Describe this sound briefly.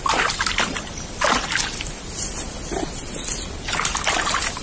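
A hooked monchola (trahira) splashing at the water's surface in several short bursts as it is played on the line, over a steady high insect drone.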